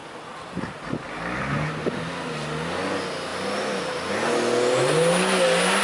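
Toyota Land Cruiser 70 engine revving up and down as the truck drives through mud toward the microphone. The pitch rises and falls with the throttle and the engine grows steadily louder, loudest in the last second or so.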